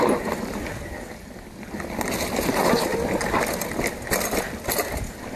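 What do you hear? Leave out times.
Mountain bike riding down a bumpy dirt trail: tyres crunching over loose dirt while the bike rattles and knocks over the bumps, with many irregular sharp clicks.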